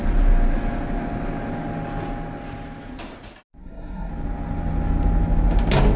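Otis Series 1 traction elevator car riding, a low steady hum and rumble that gradually fades, with a brief high beep near the fade. After a cut the hum comes back and a single sharp knock sounds near the end.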